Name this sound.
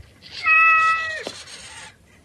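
robotic cat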